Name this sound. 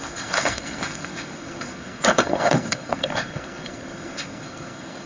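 model airplane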